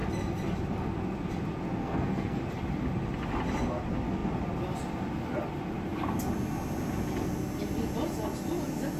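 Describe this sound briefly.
Suspended H-Bahn SkyTrain car running along its overhead box guideway, heard from inside the car: a steady rolling and drive noise from its rubber-tyred bogies and electric motors.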